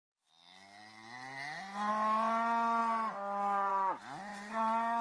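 Cow mooing: a long low moo that rises in pitch and then holds steady, a brief falling dip past the middle, then a second held moo that ends sharply.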